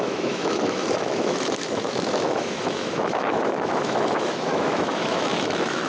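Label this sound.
dirt bike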